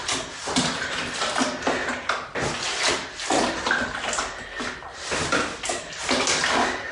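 Water sloshing inside a large plastic container being used as a hand weight, surging about once a second as it is swung through repeated side lunges.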